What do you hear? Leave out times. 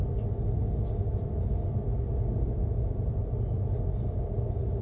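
Passenger train running along the track, a steady loud rumble of the train and its wheels on the rails, with a few faint ticks.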